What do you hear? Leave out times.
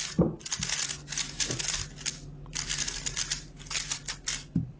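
3x3 speedcube being turned fast: rapid, dense plastic clicking and clacking, with a few soft knocks on the table.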